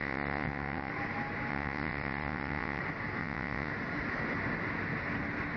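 Steady rumble and hiss of a moving Kawasaki R160B subway car with Siemens propulsion, heard from inside the car. A faint thin whine rises slightly from about a half to two and a half seconds in.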